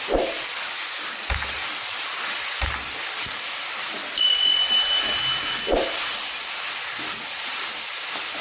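Chopped banana stem and vegetables frying in mustard oil in a steel kadai, a steady sizzling hiss. A spatula knocks against the pan four times as the mix is stirred.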